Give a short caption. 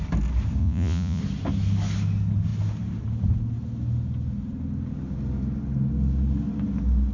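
Scania R450 truck's 13-litre six-cylinder diesel idling, a steady low rumble heard from inside the cab.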